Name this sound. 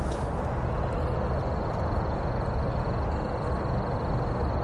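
fishing rod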